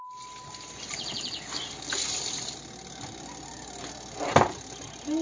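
Water running steadily. A steady high beep stops about a second in, and there is a sharp click a little over four seconds in.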